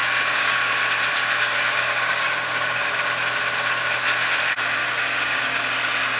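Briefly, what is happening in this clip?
Bench-top combination belt and disc sander starting up and running steadily with a motor hum, while a small wooden blank is pressed against it and sanded.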